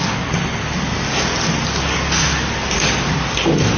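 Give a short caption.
Cardboard jigsaw puzzle pieces being handled, giving a few light taps and clicks.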